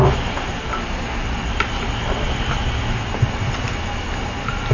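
Small clicks and taps of plastic and metal parts being handled while an angle grinder's motor housing is reassembled by hand. There is one sharper knock just after the start and a few faint ticks and soft taps after it.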